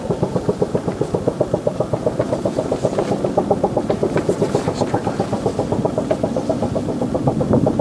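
AH-1Z Viper attack helicopters' rotors beating in a fast, even chop, steady for several seconds.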